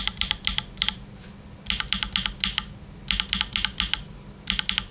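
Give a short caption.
Typing on a Mode Envoy custom mechanical keyboard built with a carbon-fibre plate, mid foam, hand-lubed Gateron Pure Berry switches and GMK Olive keycaps.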